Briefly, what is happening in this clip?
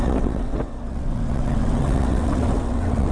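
Vehicle engine running steadily under way.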